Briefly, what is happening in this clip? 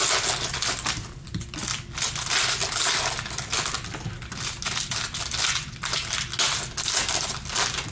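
Plastic trading-card pack wrappers crinkling and tearing as packs are ripped open, with cards handled in between.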